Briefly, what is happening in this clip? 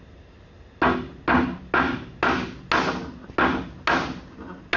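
Hammer striking the walnut rails of a glued sofa frame to seat the joints. One blow.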